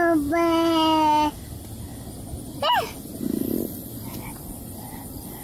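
Drawn-out pitched vocal calls: one that arches up and falls away, running straight into a steady call about a second long, then a short rising-and-falling call about three seconds in.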